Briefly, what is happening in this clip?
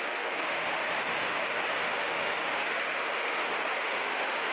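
Shallow rocky river water flowing over stones and boulders: a steady, even rushing.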